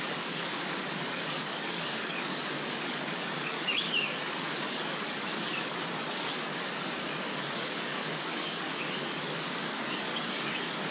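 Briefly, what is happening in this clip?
Forest ambience: a steady high-pitched insect chorus over a constant hiss like running water.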